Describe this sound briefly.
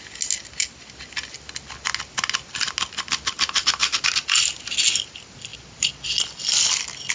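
Small plastic pots handled, opened and shaken so that sequins and confetti pour out onto slime: scattered clicks and short rustles.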